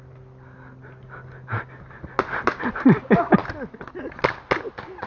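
A person panting and gasping hard, the breaths voiced, short and falling in pitch, starting nearly two and a half seconds in and growing louder. Sharp clicks are scattered through the breathing.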